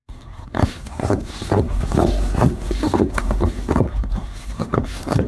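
A pug pawing at a plastic bag: the plastic crinkles and crackles in irregular sharp strokes, a few a second.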